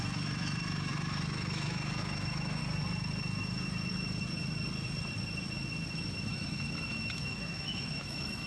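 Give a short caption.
Outdoor ambience.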